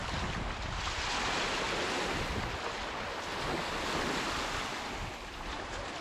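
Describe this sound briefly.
Waves breaking and washing up a sandy beach, with wind buffeting the microphone in a steady low rumble.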